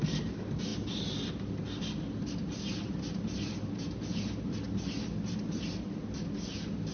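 Marker scratching on paper, drawing small circles one after another in a quick run of short, faint strokes, about three a second.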